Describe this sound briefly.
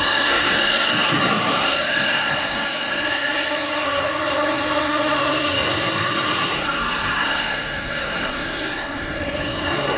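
T-Rex 600 Nitro Sport RC helicopter in flight, its O.S. .50 Hyper nitro engine with MP5 muffler running at high revs with the rotor noise. The engine note wavers up and down in pitch as the helicopter manoeuvres.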